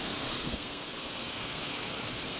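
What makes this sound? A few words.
thunderstorm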